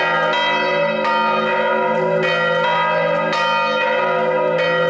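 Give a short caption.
Swinging bronze church bells ringing in full peal, their clapper strikes coming thick and overlapping into one continuous ringing.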